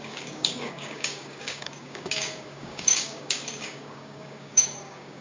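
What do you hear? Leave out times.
Irregular metallic clicks and clinks as the chrome body and brass cartridge of a HARMA ST024-WO thermostatic mixer are handled by hand, about a dozen, several with a short high ring.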